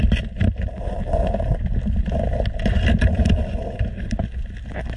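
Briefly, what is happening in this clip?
Underwater sound heard through a submerged camera: a steady low water rumble with frequent sharp clicks and knocks.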